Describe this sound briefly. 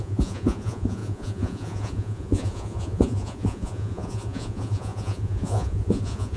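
Handwriting: short, irregular writing strokes as an equation is written out, over a steady low hum.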